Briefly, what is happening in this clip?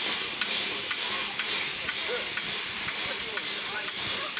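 Orenstein & Koppel narrow-gauge steam locomotive Elf running past with its train: a dense hiss of steam with a constant fine clicking and crackling from the running gear and wheels on the rails.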